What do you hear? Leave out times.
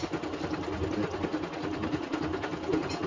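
CNY portable computerised embroidery machine stitching steadily at speed, a rapid, even needle rhythm with a few sharp clicks, on a test embroidery run after servicing.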